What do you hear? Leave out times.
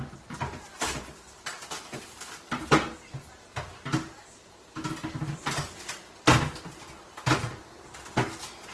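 Irregular knocks and clatter of a baking tin being handled to get a freshly baked loaf out of it.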